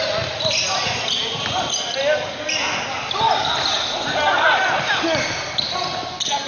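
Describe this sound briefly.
Basketball game sounds in a gym with a hardwood floor: many short sneaker squeaks, the ball bouncing and players shouting, all echoing in the large hall.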